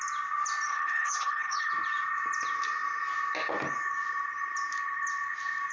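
A bird chirping over and over, quick short notes that each drop in pitch, over a steady high hum. A couple of light knocks, about halfway through and near the end, come from chainsaw parts being handled.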